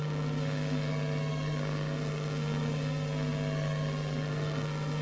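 Steady electrical mains hum with several overtones, unchanging throughout.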